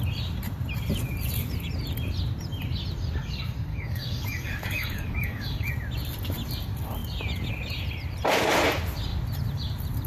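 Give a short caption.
Baby silkie chicks peeping, a steady stream of short, high chirps, over a low steady hum.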